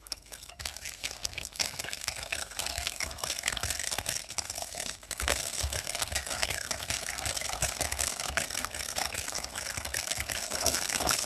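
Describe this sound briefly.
Wire whisk beating softened butter and egg in a glass bowl.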